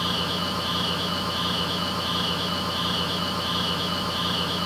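Insects chirping in an even, pulsing rhythm, about two pulses a second, over a steady low hum.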